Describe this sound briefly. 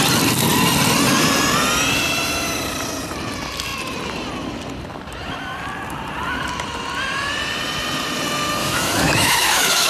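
Electric RC monster truck's motor and gears whining, rising and falling in pitch in three main bursts as it speeds up and slows across gravel.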